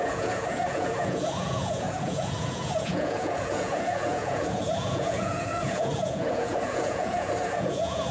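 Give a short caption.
Stepper motors driving the axes of a CNC-converted PM-25MV benchtop mill running a test program, whining in tones that rise and fall again and again as the axes speed up and slow down between moves. A steady high whine sits underneath.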